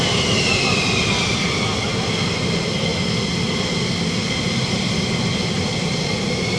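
F-16 fighter jet engine at taxi power as the jet rolls past: a steady rush with a high whine that falls in pitch over the first couple of seconds, holds level, then climbs again near the end.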